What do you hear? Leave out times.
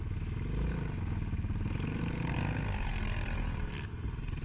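Enduro dirt bike engine revving up and falling back again and again while being ridden off-road.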